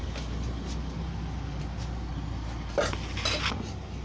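Metal spoon working against an aluminium pot as leftover cooked rice is scraped out: faint scrapes and ticks, then one sharp clink about three seconds in, followed by a short bout of scraping.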